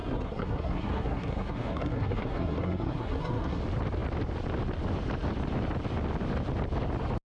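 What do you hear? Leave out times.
Wind rushing over the microphone of a camera riding on a moving motorcycle, with road and engine noise underneath.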